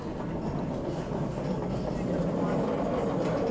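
Steady background hum of a store with faint, indistinct voices.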